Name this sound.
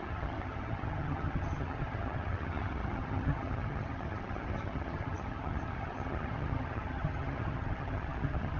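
background noise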